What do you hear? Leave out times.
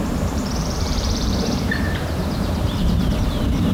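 Black woodpecker nestling begging from its nest hole.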